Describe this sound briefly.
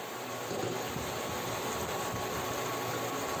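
Sauce with tomatoes and salted black beans sizzling and bubbling in hot oil in a stainless steel pan, a steady hiss. A wooden spatula stirs it, knocking against the pan a few times.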